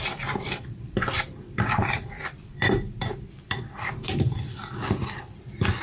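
Metal utensil stirring a dry, crumbly flour mixture in a ceramic bowl, scraping and clinking against the bowl in irregular strokes, the sharpest clink about two and a half seconds in.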